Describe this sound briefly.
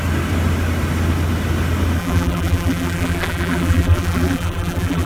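Steady drone of a DHC-6 Twin Otter turboprop in flight, heard from inside the cabin: a deep, even hum of propellers and engines with air rushing past.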